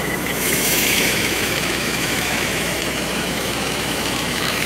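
Soaked kidney beans tipped into hot masala in an electric pressure cooker pot, giving a faint, steady sizzle. A small click about three seconds in.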